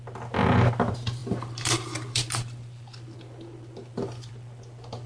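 Origami paper being folded and creased by hand: a short rustle just under a second in, then a few sharp crackles of the paper around two seconds in and a faint one near four seconds.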